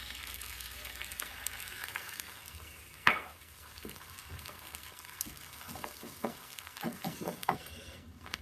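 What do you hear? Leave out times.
Kitchen cooking sounds.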